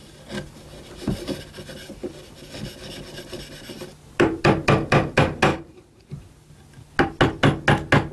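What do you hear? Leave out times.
Wooden mallet tapping a chisel into a pine leg to chop out the ridges between drilled holes and square up a mortise.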